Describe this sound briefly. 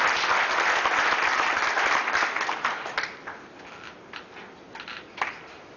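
Audience applauding.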